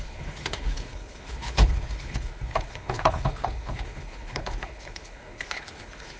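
Light clicks and knocks of a RAM mount arm and cradle being handled and taken off a vehicle dash, with a dull knock about one and a half seconds in and a quick run of clicks about three seconds in.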